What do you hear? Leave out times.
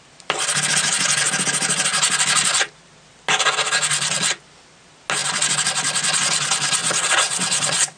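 Hand-sanding a heat-treated steel knife blade with sandpaper on a wooden backing block.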